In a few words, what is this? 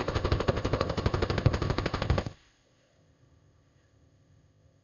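autocannon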